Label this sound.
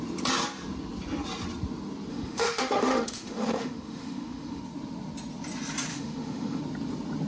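boiling pot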